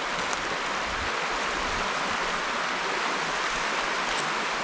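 A creek running steadily, heard as an even rushing hiss of flowing water.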